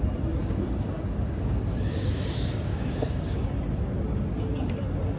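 Busy city street ambience: a steady low rumble of traffic with faint voices of passers-by, and a brief hiss about two seconds in.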